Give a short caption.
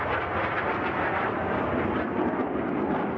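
Loud, continuous jet roar from Blue Angels twin-engine F/A-18 Hornets flying past and pulling up into a steep smoke-trailing climb.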